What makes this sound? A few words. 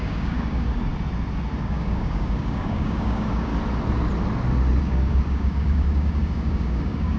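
vehicle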